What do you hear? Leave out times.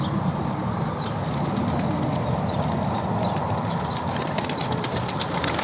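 Domestic pigeons cooing steadily.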